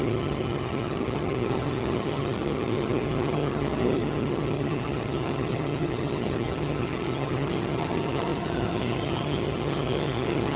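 R142A subway car running at speed through a tunnel, heard from inside the car: a steady rumble of wheels on rail with a faint steady hum underneath.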